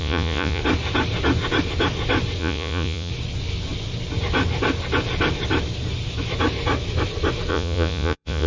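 A dog panting softly and rapidly, about four or five breaths a second, in runs of a few seconds with short pauses between them.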